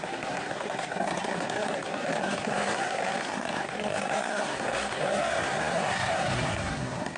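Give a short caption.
Backpack paramotor's engine and propeller running.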